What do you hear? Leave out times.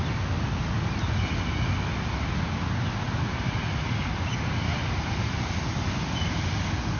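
City park ambience: a steady low rumble of distant traffic.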